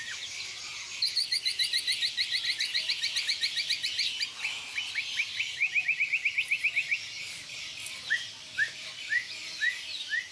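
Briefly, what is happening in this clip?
White-rumped shama (murai batu) singing loudly. It starts with quick short notes.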